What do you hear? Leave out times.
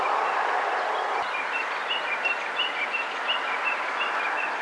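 Outdoor rural ambience: small birds chirping in short repeated calls over a steady background hiss.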